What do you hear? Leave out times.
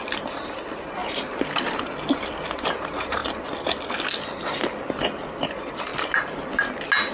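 Close-miked eating sounds: chewing of braised basa fish fat, with small clicks of wooden chopsticks and a wooden spoon against a bowl.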